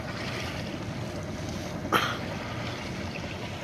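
Steady low outdoor background noise at the waterside, with one brief short sound about two seconds in.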